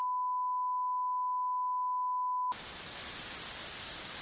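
Steady bars-and-tone test tone, a single unwavering beep, for about three seconds, then a harsh TV-static hiss for about two seconds that cuts off suddenly.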